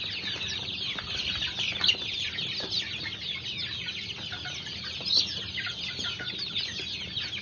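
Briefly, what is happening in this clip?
A flock of young chickens peeping and cheeping nonstop while they feed, a dense, high-pitched chatter. A few brief louder sounds stand out now and then.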